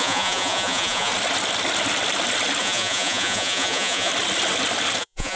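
A small rocky stream rushing over a low cascade: a steady wash of flowing water. It cuts out for an instant near the end.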